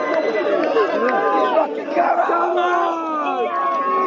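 A packed crowd of football supporters shouting at close range, many voices overlapping at once.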